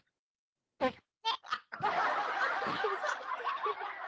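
Two people laughing: after about a second of near silence come a few short bursts of laughter, then steady, unbroken laughing from about two seconds in.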